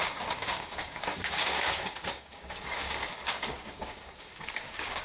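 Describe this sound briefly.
Cardboard, packing paper and bubble wrap rustling and crinkling in irregular bursts as a parcel is unpacked and a bubble-wrapped box is lifted out and handled.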